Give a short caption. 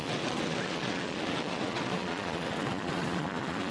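A motor vehicle's engine running steadily under a constant rushing noise.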